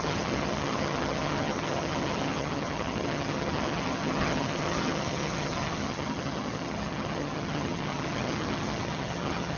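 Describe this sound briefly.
Steady wash of sea surf breaking on rocks.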